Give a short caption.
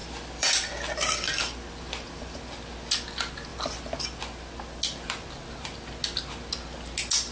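Metal fork clinking and scraping on a dinner plate in scattered, irregular sharp clicks.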